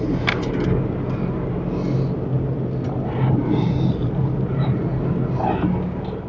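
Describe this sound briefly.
Jeep engine running steadily under way on a dirt track.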